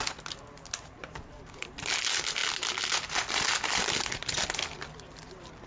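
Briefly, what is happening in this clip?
Plastic wrappers of basketball trading card rack packs being torn open and crumpled by hand.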